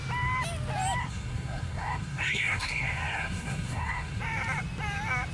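Baby macaque giving a run of short, high calls, about two a second, with one louder, harsher cry about two seconds in.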